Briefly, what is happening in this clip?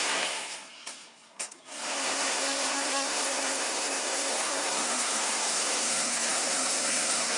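Machinery for stripping steel wire out of old tyres running with a steady mechanical noise and a few held tones.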